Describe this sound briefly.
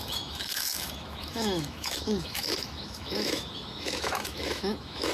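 Close-up eating sounds.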